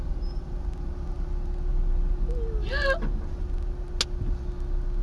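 Steady low rumble of a moving car, with a faint steady hum, as recorded by a dashcam. About two and a half seconds in comes a short wavering, pitched cry, and a second later a single sharp click.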